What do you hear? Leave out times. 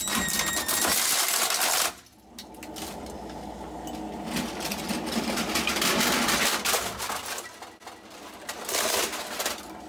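Twin-shaft industrial shredder's interlocking cutters crunching through a printer: a continuous clatter of cracking plastic and tearing sheet metal over the hum of the machine, with short high metallic squeaks.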